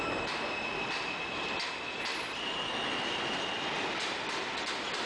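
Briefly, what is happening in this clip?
R160A subway train running past on elevated track.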